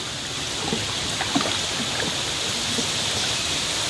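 Small wooden rowboat moving along a canal: a steady wash of water running along the hull, with a few faint knocks.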